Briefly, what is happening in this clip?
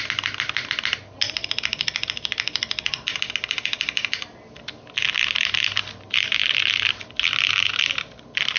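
Fast typing on a Forever65 mechanical keyboard with linear Cherry MX Black Ultraglide switches on a UHMWPE plate and ABS GMK keycaps. The keystrokes come in runs with short pauses between them.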